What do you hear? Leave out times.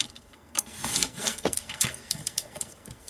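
Sliding-blade paper trimmer cutting thick kraft card into strips, with sharp clicks and scraping swishes as the blade carriage runs and the cut strips are handled. It starts abruptly a moment in.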